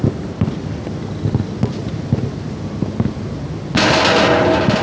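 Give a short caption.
A basketball being dribbled on an outdoor hard court: a series of sharp, irregular bounces.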